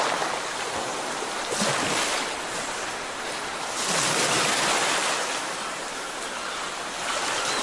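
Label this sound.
ocean waves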